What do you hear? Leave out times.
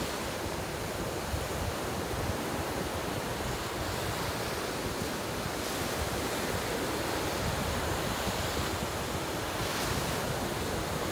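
Surf washing onto a sandy beach, with wind rushing over the microphone.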